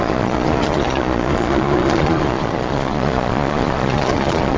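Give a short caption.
Steady city traffic noise heard from a moving bicycle, with cars and box trucks running in the lanes beside the bike lane.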